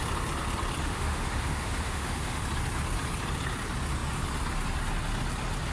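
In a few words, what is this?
truck engine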